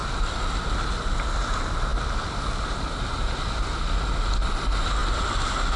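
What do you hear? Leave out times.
Steady rush of whitewater from a rocky mountain river's rapids, heard from a kayak, under a low rumbling buffet on the microphone.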